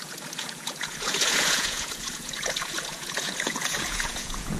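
Water splashing and sloshing at the surface as a hooked black bass moves in the shallows at the bank, loudest about one and a half seconds in. A low rumble joins near the end.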